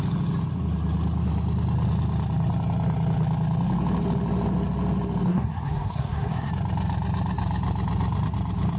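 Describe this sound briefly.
Twin-turbocharged big-block V8 in a Chevy Silverado pickup idling, a loud, steady low running sound whose pitch shifts slightly now and then.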